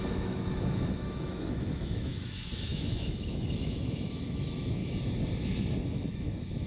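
John Deere tractors running under load while pulling trailed mowers through grass, a steady, dense low engine drone with the mower running. The sound shifts about two and a half seconds in, where the picture changes to a tractor further away.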